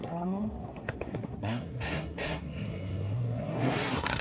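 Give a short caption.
Car engines revving and accelerating one after another, their pitch rising and falling.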